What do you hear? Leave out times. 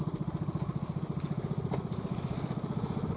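Small gasoline engine of an outrigger fishing boat (bangka) under way, with water and wind noise.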